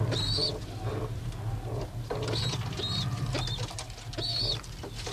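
Domestic pigeons cooing low in a loft, with short high chirps about five times.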